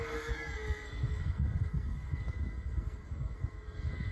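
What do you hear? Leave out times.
Twin motors and propellers of a Nexa OV-10 Bronco RC model plane taking off.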